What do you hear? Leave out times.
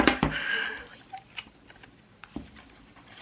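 Hands handling a paperback book and paper goods on a table: pages riffled and turned.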